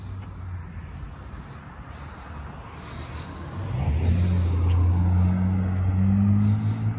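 A car passing on the road close by, its engine hum and tyre noise swelling about halfway through.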